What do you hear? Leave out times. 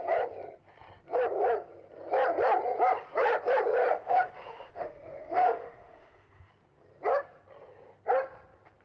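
Doberman barking aggressively, in rapid runs of several barks with short pauses and a few single barks between.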